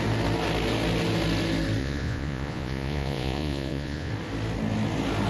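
A pack of dirt-oval racing karts running at high revs, several small engines buzzing together. The sound swells and fades as the karts pass.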